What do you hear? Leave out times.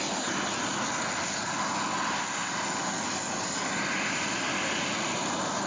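Radio-controlled scale Hughes 500 model helicopter running steadily, its motor and rotors making a constant whine whose pitch shifts as it flies and hovers.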